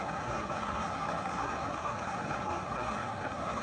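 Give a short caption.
Vertical milling machine running steadily, its spindle spinning a 3/4-inch Cratex abrasive stick that is brought down onto aluminum sheet to engine-turn (jewel) it. A steady hum with a few steady tones and no breaks.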